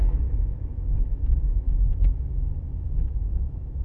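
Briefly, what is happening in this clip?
Steady low rumble of a car driving slowly on a paved road, heard from inside the car: engine and tyre noise.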